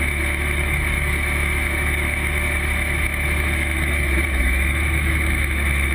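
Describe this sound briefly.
Motorcycle engine accelerating hard through the gears.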